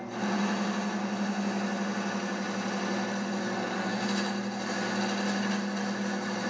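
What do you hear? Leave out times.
Wood lathe running with a cutting tool scraping into the spinning wood, deepening the cut.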